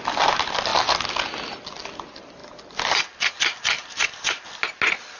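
A chef's knife shreds a head of crisp iceberg lettuce on a wooden chopping board. Soft leafy rustling comes first, then from about halfway a run of quick crunching chops, about four to five a second.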